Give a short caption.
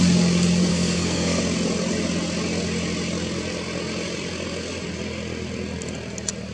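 A motor engine with a steady low hum that fades away gradually, as if moving off into the distance.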